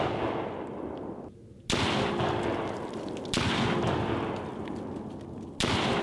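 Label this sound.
rifle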